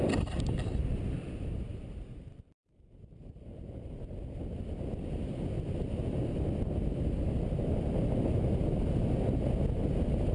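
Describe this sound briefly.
Wind rushing over the camera microphone in paraglider flight.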